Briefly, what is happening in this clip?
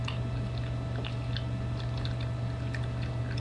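A person chewing food close to the microphone, with many small, irregular mouth clicks, over a steady low electrical hum.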